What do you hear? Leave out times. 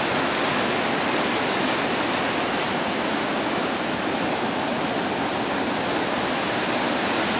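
Ocean surf breaking and washing onto a beach: a steady hiss of white water that swells and eases slowly.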